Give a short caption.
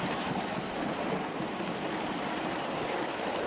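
A 1-inch-scale Little Engines Pacific live steam locomotive and its ride-on train running along the track.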